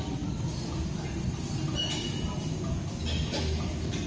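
Steady low rumble of gym room noise, with a short high tone about two seconds in and a light clatter of clicks a little after three seconds.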